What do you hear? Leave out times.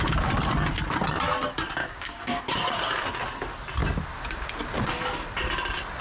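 Empty drink cans and glass bottles clinking and clattering as they are rummaged through and pulled out of a bin, with irregular knocks and a few louder thumps.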